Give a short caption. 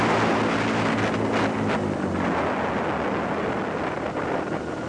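Airboat's engine and large air propeller running at speed.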